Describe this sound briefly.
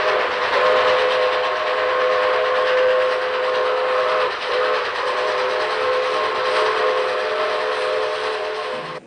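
A rushing noise with a fast rhythmic clatter.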